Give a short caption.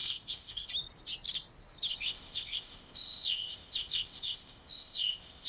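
Lark singing.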